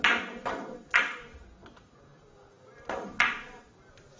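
Billiard balls clicking against each other: a run of sharp knocks, each with a brief ring, in two clusters about three seconds apart.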